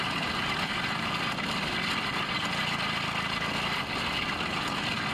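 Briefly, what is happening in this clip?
Onboard sound of a box stock micro sprint car's engine running hard through laps on a dirt oval, loud and continuous, its pitch sagging and climbing again as the driver works the throttle through the turns.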